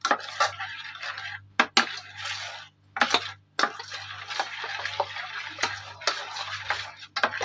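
Metal spoon stirring batter in a steel pot, scraping round the pot with irregular clinks against its sides.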